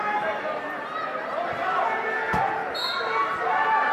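Overlapping chatter of many spectators in a large gym hall, with one dull thump about two and a half seconds in and a brief high beep just after.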